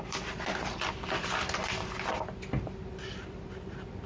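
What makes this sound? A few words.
scissors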